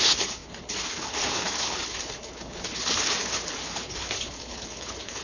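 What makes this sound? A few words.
aluminium foil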